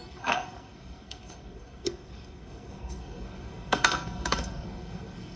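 Glass spice shakers with metal lids handled and set into a wooden spice rack: light clicks and clinks of glass and metal knocking against wood and against each other, irregularly spaced. The loudest cluster comes about three and a half seconds in.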